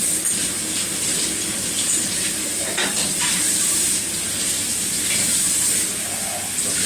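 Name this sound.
water tap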